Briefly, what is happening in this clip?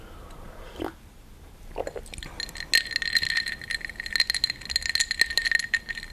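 Close-miked sips and swallows from a glass of water, with soft mouth sounds.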